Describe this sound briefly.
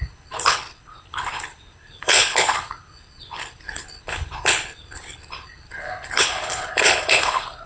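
Metal spoon clinking and scraping against a glass dish while stirring slime.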